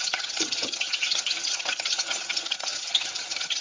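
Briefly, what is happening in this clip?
Green chillies and curry leaves sizzling steadily in hot oil with popped mustard seeds in a metal pan.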